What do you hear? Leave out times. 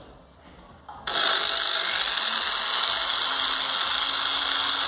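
Corded electric drill spinning a circular saw blade in a homemade table-saw rig.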